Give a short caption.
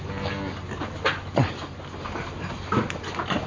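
Domestic pigs grunting and feeding, over a steady low hum.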